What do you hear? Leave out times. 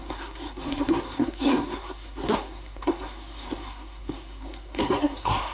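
Hands pressing and patting moist coco peat substrate down into clear plastic enclosures.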